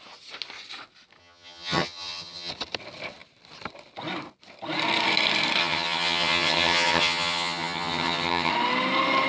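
Irregular rustling and clicks of a sheet of paper being handled. About halfway in, a Fellowes P-35C paper shredder's motor starts and runs steadily, cutting the sheet as it is drawn into the slot.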